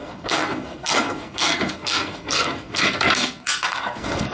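Hand ratchet clicking in short, even strokes, about two a second, as a bolt is tightened on a motorcycle's rear turn-signal mount, with one sharper click about two-thirds of the way in.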